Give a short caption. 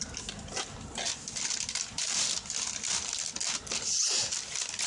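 Thin plastic shopping bag crinkling and crackling in quick, irregular rustles as a cat paws and wriggles about inside it.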